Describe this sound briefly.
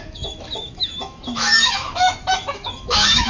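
Backyard flock calling: hens clucking and ducklings peeping steadily in short high notes.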